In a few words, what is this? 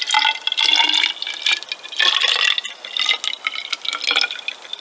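liquid pouring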